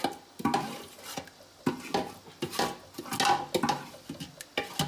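A spoon scraping and knocking against a metal cooking pan in irregular strokes as chicken biryani masala is scraped out of it onto rice in a large aluminium pot.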